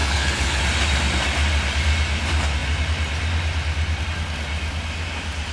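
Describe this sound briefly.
A GM-engined CFR Class 65 'Jimmy' diesel-electric locomotive approaches with a heavy diesel rumble that grows louder.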